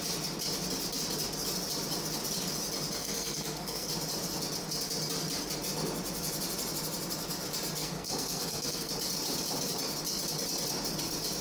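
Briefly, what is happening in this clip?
Zabaglione of egg yolks, sugar and sweet wine beaten fast in a stainless steel bowl: a steady, rapid scraping and clinking of the utensil against the metal as the mixture cooks and thickens.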